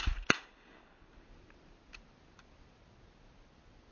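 Two shotgun shots fired in quick succession, about a third of a second apart, followed by a few faint clicks.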